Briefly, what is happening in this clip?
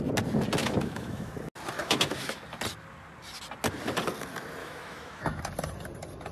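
Skateboard wheels rolling on skatepark ramps and concrete, with repeated sharp clacks and knocks of the board hitting the ground.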